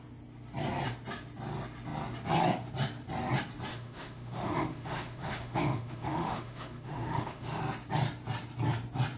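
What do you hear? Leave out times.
American Bully puppy growling in play while tugging on a toy, in many short, irregular bursts mixed with scuffling and knocks.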